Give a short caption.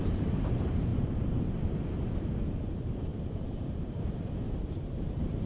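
Airflow of a paraglider in flight buffeting the camera's microphone.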